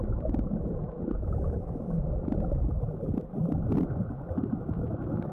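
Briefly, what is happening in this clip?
Muffled underwater sound heard through a GoPro's waterproof housing: an uneven low rumble of moving water around the camera, with scattered faint clicks.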